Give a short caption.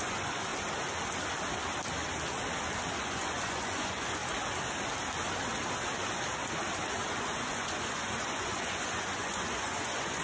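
Steady rain falling, an even hiss with a few sharper drop ticks here and there.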